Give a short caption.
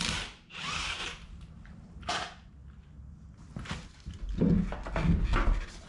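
Tool noise and metal clanks from taking a rear wheel off a jacked-up truck.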